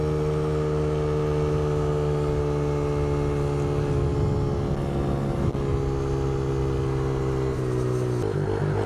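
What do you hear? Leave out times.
Yamaha TTR50 pit bike's small single-cylinder four-stroke engine, heard from on the bike while riding.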